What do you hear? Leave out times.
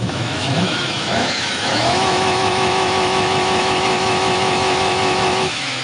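GM 5.3-litre V8 revved by hand at the throttle body.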